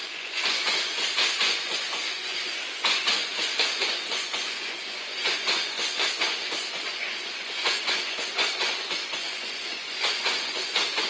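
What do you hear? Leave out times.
Container freight wagons rolling past, their wheels clicking rapidly over the rail joints.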